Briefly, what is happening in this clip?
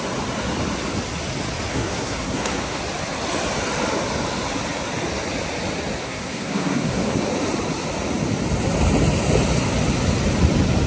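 Sea waves surging and washing over a concrete slipway, a steady rush of surf with wind buffeting the microphone.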